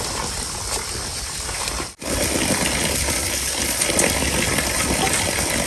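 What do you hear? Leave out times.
Steady bubbling, running water, broken by three brief sudden gaps.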